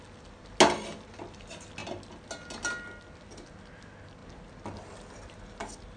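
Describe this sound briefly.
Steel spoon scraping ghee-fried dry fruits out of a small steel pan into a pot of payasam: a run of quick scrapes.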